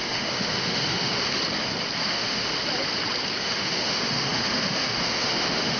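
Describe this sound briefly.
Sea waves washing on a rocky shore.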